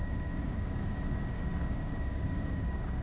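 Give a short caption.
Helicopter in flight with its doors off: rotor and engine running steadily under heavy rushing wind on the microphone, with a steady high whine.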